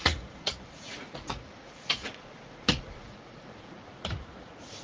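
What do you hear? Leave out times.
Shovel scraping and a pickaxe striking a rocky earth floor.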